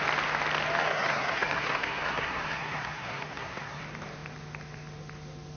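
Audience applauding, thinning out and dying away over the last few seconds, over a steady low hum.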